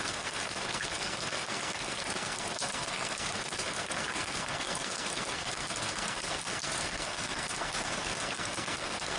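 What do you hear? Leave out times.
Steady rain falling into a puddle: a constant hiss made of many individual drop splashes, with a few louder close drops standing out.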